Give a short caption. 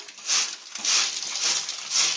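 River pebbles clattering as they are tipped out of a metal paint bucket onto concrete.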